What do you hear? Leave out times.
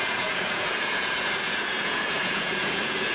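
EP2K electric passenger locomotive passing at speed with its train of coaches.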